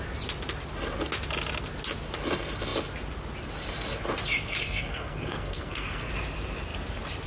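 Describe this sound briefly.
Metal spoon clinking and scraping against a glazed clay pot as soup is eaten: scattered, irregular sharp clicks, with faint bird chirps in the background.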